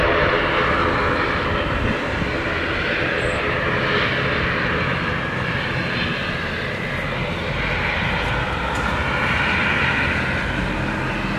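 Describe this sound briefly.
Aircraft engines running at an airfield: the steady rush and rumble of a Cessna Citation CJ3's turbofan engines as it moves along the runway, mixed with a twin-turboprop airliner taxiing with its propellers turning.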